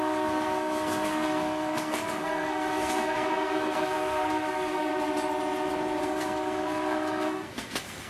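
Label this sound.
train horn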